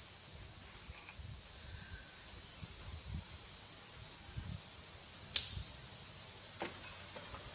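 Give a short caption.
Sharp metal clicks and knocks of tools and small parts on a CAV rotary injection pump held in a bench vise as it is taken apart.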